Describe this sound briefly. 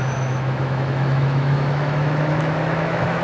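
Mitsubishi Lancer Evolution IV's turbocharged four-cylinder engine running at steady revs, heard from inside the cabin under a haze of tyre and road noise from the wet track.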